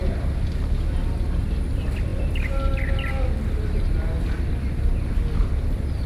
金山區漁會, New Taipei City - Bird sounds with workers
Bird sounds with workers, Fishermen resting place
Sony PCM D50+ Soundman OKM II